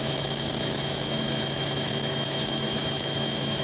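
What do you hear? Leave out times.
Cabin noise of a CH-146 Griffon twin-turboshaft helicopter in flight: the steady drone of the rotor and engines with a constant high turbine whine.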